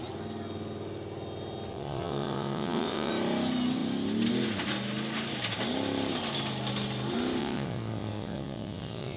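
Formula Offroad hill-climb buggy's engine working hard on a steep dirt climb. It holds steady revs at first, then about two seconds in the revs swell and drop about five times as the driver blips the throttle for grip, with a few sharp clicks in the middle.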